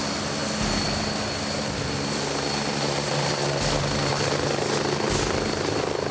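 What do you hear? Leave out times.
Helicopter running on the pad with its rotor turning: a steady engine and rotor noise with a thin high turbine whine over it.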